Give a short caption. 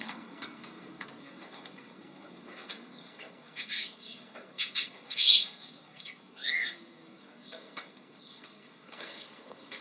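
Rainbow lorikeet climbing about its wire cage.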